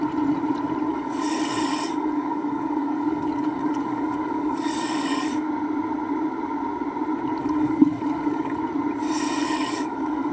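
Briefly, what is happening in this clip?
Underwater recording: a steady low hum.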